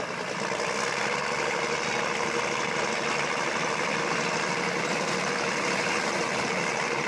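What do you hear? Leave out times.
Bulldozers' diesel engines working under load, pulling.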